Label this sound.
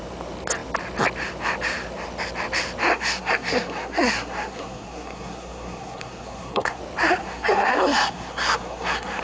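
baby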